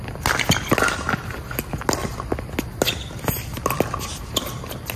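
Pickleball paddles striking a plastic ball in a rally, a string of sharp pops roughly once a second. Lighter scuffs of shoes move on the hard court between hits.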